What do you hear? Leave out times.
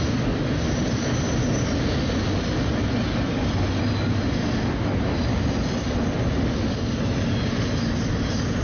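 Norfolk Southern double-stack intermodal freight train rolling past, a steady loud rumble of well-car wheels on the rail with scattered short, high-pitched wheel squeals.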